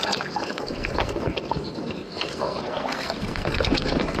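Hands splashing and swishing in shallow river water: a busy run of small splashes and drips.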